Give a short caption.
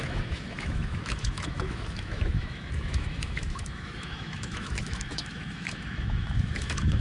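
Wind buffeting the microphone and sea water lapping against a small wooden boat.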